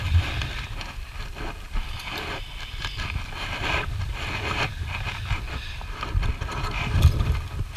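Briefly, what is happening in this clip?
A climber moving along a ropes-course element: irregular knocks and clicks of harness clips, steel cable and footsteps on the wooden crossing, over a low rumble on the body-worn camera's microphone.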